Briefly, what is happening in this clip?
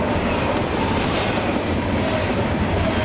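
Norfolk Southern EMD SD70ACe locomotive #6920 sounding its horn in long blasts.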